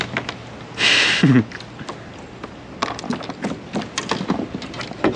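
Knocks and clicks of gear being handled on a kayak, with a short burst of hiss about a second in and a brief, loud falling tone just after it.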